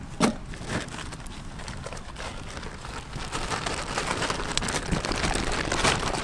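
Clear plastic bag crinkling and rustling, louder in the second half, as chopped vegetables are shaken out of it; a single sharp tap about half a second in.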